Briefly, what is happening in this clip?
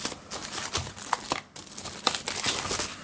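Thin plastic shrink wrap crinkling and tearing as it is peeled by hand off a cardboard booster box, in a run of short irregular crackles.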